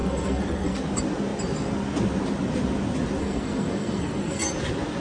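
A steady low hum, with a few faint light clinks over it.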